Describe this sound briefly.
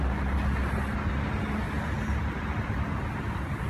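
Steady low rumble of road traffic, with a faint steady hum underneath.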